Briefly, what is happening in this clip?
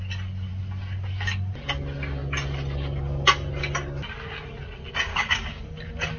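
Garden rake dragged through loose soil and manure, its tines scraping and clicking over and over.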